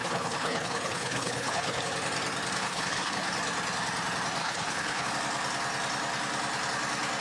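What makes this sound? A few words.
motorcycle engine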